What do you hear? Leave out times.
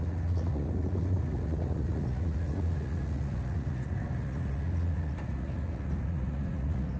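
Volkswagen Kombi van driving with its engine humming steadily, over scattered rattles and knocks from the loose bodywork: the body noise the owner is trying to trace.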